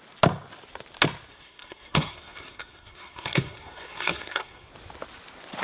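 Axe chopping limbs off a felled tree: a series of sharp blows, about one a second, the first few the loudest and the later ones softer.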